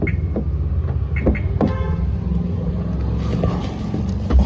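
Car door being opened and closed: a few sharp clicks from the handle and latch in the first two seconds, then the door shutting with a heavy thump near the end, the loudest sound, over a steady low rumble.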